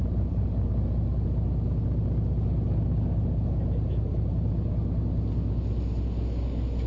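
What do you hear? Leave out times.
Party boat's engine running steadily: a loud, constant low rumble with a steady hum.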